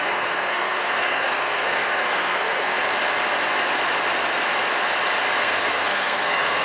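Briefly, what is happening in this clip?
Electric chopper running continuously, its blade grinding dried walnuts into a paste.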